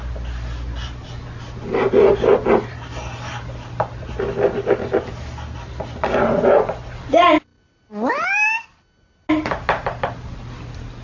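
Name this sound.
voice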